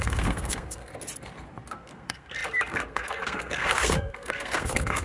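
Budgerigars moving about in a wire cage: fluttering wings close by, with rattling and scraping on the cage wire, and a couple of short chirps in the middle.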